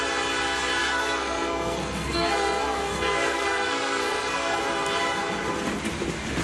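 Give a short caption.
Norfolk Southern freight train rolling past close by: freight cars rumbling and clacking over the rails. Over this, a long chord-like tone sounds several times, which fits a locomotive horn blowing a crossing signal ahead.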